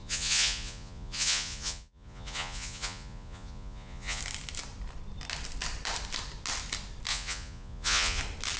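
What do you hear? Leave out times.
Hands crushing hardened clay pumpkin figures: a dense run of sharp crackles and crunches as the dried clay crust breaks up, with a couple of brief pauses.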